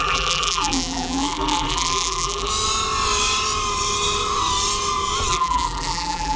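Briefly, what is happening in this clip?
Whine of a 5-inch FPV quadcopter's brushless motors and propellers (iFlight Xing2 2207 1855kv).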